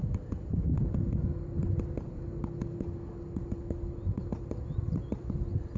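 A green plastic gold pan of wet sand being tapped by hand in quick, irregular taps, several a second, with a low thud under each: tap-and-wash panning, which works the heavy gold up the pan while the lighter material washes down.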